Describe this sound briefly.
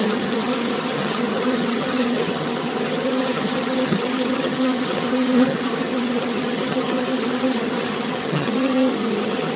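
A mass of honeybees humming around an open hive as brood frames are lifted out: a steady, low, even drone, with a couple of faint knocks.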